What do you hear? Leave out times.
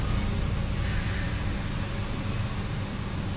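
Steady low background rumble.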